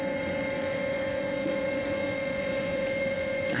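Canon Selphy Square dye-sublimation photo printer running mid-print, its feed motor giving a steady whirring hum with a clear tone as it draws the paper through for another colour pass.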